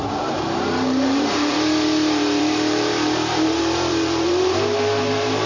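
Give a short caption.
The Hemi V8 of a cab-forward Dodge pickup pulls a sled at full throttle, held at high revs with its pitch creeping slowly upward as the truck drags the weight down the track.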